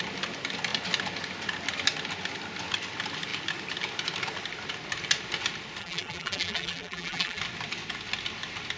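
Model train, the C1 Atlantic locomotive hauling a rake of coaches, running steadily along the layout's track: a steady running rumble with many small, irregular clicks from the wheels on the rails and pointwork.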